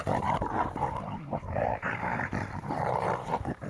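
Two dogs growling at each other as they play-fight, in rough, swelling bouts with no break.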